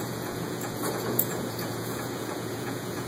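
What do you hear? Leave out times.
Cat pawing at a plastic ball-track toy.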